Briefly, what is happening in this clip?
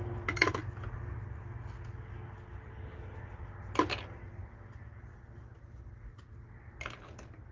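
Dishes being washed by hand in plastic basins: a few separate clinks and clatters of dishes.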